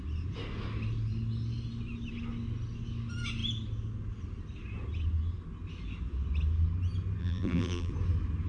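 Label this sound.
bird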